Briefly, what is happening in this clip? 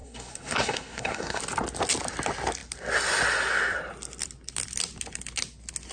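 Paper crinkling and rustling as sheets of paper are unfolded and handled.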